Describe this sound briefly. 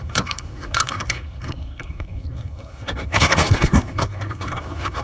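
Ratchet wrench with a 7 mm socket on an extension, clicking and scraping as it works a screw loose.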